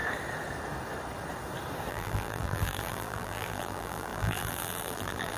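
Steady low outdoor background noise with a few soft footsteps on grass, about three of them in the middle of the stretch.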